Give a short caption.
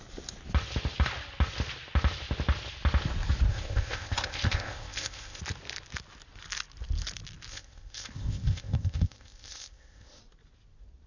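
Outgoing machine-gun fire.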